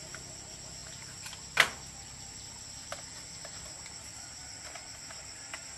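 Crickets chirring in a steady high-pitched drone over a low steady hum, with one sharp knock a little under one and a half seconds in and a few faint ticks later.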